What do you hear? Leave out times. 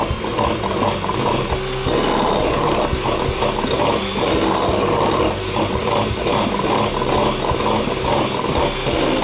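Electric hand mixer running, its twin beaters working a stiff mix of butter, brown sugar and spices in a glass bowl.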